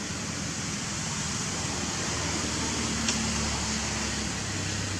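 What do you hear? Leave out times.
Steady outdoor background noise.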